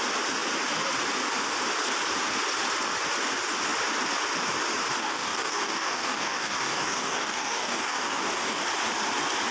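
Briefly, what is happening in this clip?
Fast, muddy river rushing over rocks in rapids.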